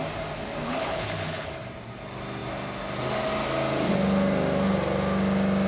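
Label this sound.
car engine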